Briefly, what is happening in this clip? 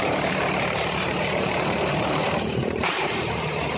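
Tractor-PTO-driven chaff cutter running at steady speed with its tractor engine, a continuous loud mechanical din, while long poles are fed into its cutter.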